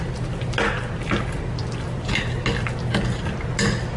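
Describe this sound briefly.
A metal spoon stirring jackfruit pieces through a thick flour-and-water batter in a ceramic bowl: a soft wet scraping, with sharp clinks of the spoon against the bowl now and then. A steady low hum runs underneath.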